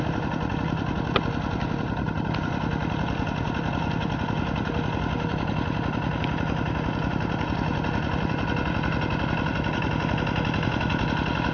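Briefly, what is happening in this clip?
Kubota RT120 walking tractor's single-cylinder diesel engine running steadily under load, its cage wheels working a flooded rice paddy, growing slowly louder as it approaches.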